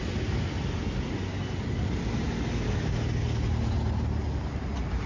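Street traffic: a steady low rumble of car engines and tyres, growing a little stronger in the middle as a vehicle goes by.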